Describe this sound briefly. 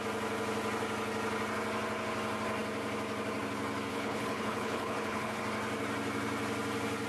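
Ford 5.0 V8 of a 2017 Mustang GT, fitted with a GT350 intake manifold and headers, idling steadily just after being started.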